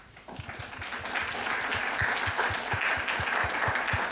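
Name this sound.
applause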